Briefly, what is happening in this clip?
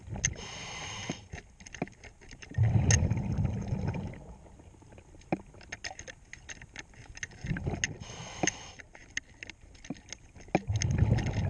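Diver's scuba regulator breathing underwater.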